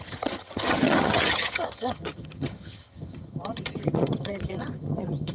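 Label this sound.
rummaging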